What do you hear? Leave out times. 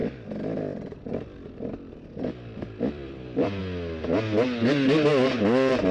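Dirt bike engine ticking over with short throttle blips.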